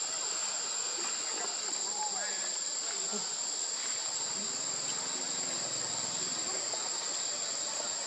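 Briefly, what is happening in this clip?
Steady high-pitched drone of a forest insect chorus, cicadas or crickets, with no break in its pitch.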